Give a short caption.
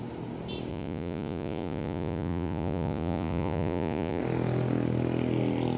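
Coach bus diesel engine running as the bus manoeuvres through the lot.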